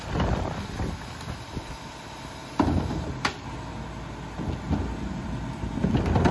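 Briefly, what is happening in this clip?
Rear-loader garbage truck's diesel engine idling while plastic wheeled carts are tipped and knocked against the rear hopper, giving several sharp clunks.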